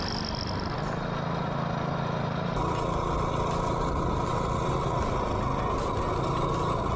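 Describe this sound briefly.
Coleman mini bike's small single-cylinder engine running while the bike is ridden along the road.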